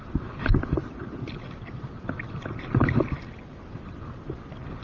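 Knocks and thumps on a small fishing boat, with two louder ones about a second in and about three seconds in, over water sloshing against the hull.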